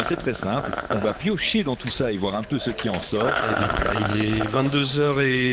Radio Primitive - what the radio sounds like
Radio Primitive est une structure socio-culturelle à vocation radiophonique né en 1981 (auparavant, elle émettait illégalement sous le nom de "Radio Manivesle"). C’est une radio qui se fait l’écho quotidiennement de la vie sociale et culturelle locale (et régionale) dont elle relaie les informations.
Reims, France, 4 July 2017